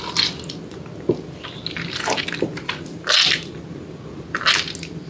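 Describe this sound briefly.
Hands squeezing and kneading soaked, softened Purbasari Red antibacterial bar soap in lather.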